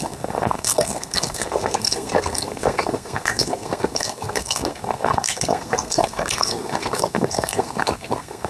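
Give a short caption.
Close-miked chewing and biting of tangsuyuk, battered fried pork in sweet-and-sour sauce topped with melted cheese: irregular crisp crunches and wet mouth sounds, continuing without pause.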